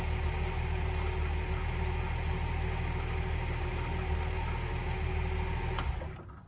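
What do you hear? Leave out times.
1963 Mercury Comet S-22's 170 cubic-inch straight-six idling steadily.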